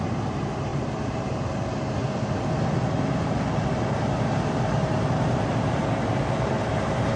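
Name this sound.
tractor engine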